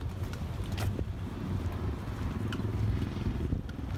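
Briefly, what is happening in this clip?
Wind buffeting the microphone as a low, uneven rumble.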